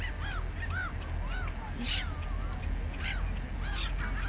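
A waterbird calling over and over: short notes that rise and fall, about two a second, over a steady low rumble.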